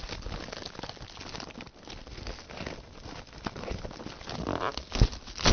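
Packaging crinkling and rustling as it is handled and pulled open, with two loud knocks near the end.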